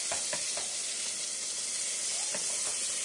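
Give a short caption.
Sliced sausage frying in a pan with a steady sizzle, while a spoon stirs it, clinking and scraping against the pan at irregular moments.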